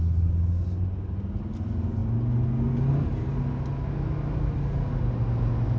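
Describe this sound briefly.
Turbocharged Volvo S60 engine heard from inside the cabin as the car accelerates on the road.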